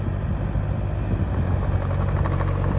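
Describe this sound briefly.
Bobcat T300 compact track loader's diesel engine running, with the engine speed rising and falling as the loader arms and bucket are worked, and a few sharp metallic clanks.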